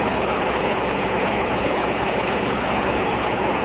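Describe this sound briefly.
Light airplane's engine and propeller droning steadily, heard from inside the cockpit on a landing approach, with a few faint steady tones over a constant rush of noise.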